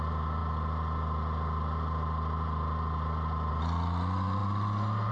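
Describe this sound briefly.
Tractor engine running steadily under way.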